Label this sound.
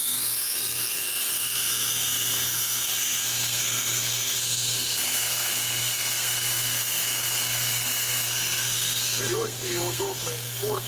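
rotary tool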